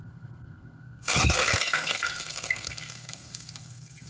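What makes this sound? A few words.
frying oil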